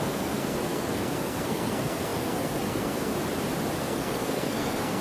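Steady, even static hiss that does not change.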